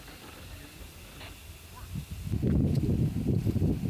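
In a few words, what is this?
drone engine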